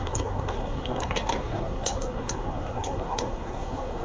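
A spoon stirring a tall glass of ice, orange juice and soda water: scattered light clinks and ticks of ice and spoon against the glass over a faint fizz.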